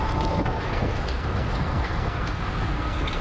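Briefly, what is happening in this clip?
Wind rushing over the microphone of a bike-mounted camera in a fast-moving road-bike pack, with tyre and road rumble.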